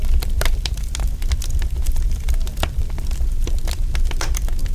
village furnace crackle firewood
In a clay stove in the village